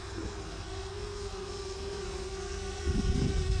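DJI Spark drone hovering and flying with a steady single-pitched propeller hum, with a low rumble near the end.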